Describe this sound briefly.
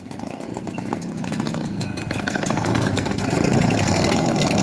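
Several Vespa scooter engines running as a group rides along, a dense buzzing engine noise.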